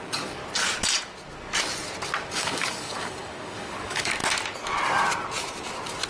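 Handling noise on a drafting desk: two sharp clicks of hard objects set down or knocked, about half a second in and again midway, with lighter ticks and paper rustling between them.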